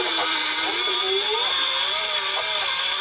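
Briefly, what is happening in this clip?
Fishing reel's drag screaming as a hooked bluefin tuna strips line off the spool, its whine wavering up and down in pitch as the run speeds up and slows.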